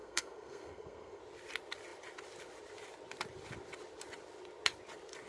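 Leatherman Free P4 multitool handled in gloved hands: a series of sharp metallic clicks and snaps as its handles and pliers jaws swing open and fold shut, the loudest snap just before the end.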